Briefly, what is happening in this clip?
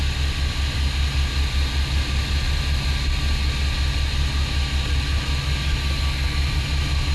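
Piper PA-44 Seminole's twin four-cylinder Lycoming engines and propellers droning steadily in flight, heard inside the cockpit. The low drone has a fast, even pulse in it, with a hiss of airflow over it.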